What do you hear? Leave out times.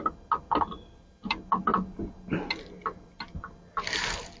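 Irregular metallic clicks and clinks of a drive chain rattling against a new oil pump as the pump is fitted up against the engine block, with a few short rustling scrapes in between.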